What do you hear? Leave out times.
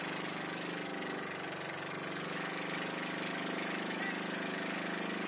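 Boat engine running steadily.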